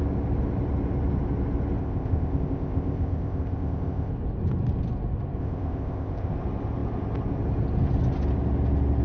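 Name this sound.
truck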